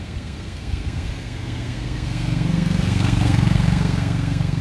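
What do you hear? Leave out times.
A motor vehicle's engine passing.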